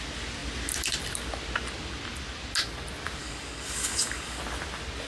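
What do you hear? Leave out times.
A few short clicks and rustles, handling noise from clothing or the phone, over a low steady hum.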